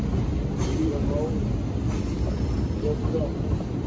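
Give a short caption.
MTR Tsuen Wan Line electric train rolling slowly on depot tracks: a steady low rumble with a constant hum and scattered sharp clicks from the wheels on the rails.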